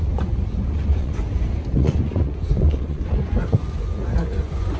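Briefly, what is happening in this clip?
Passengers' footsteps on a ferry's boarding walkway and stairs, a scatter of short steps and knocks over a steady low rumble, with faint chatter.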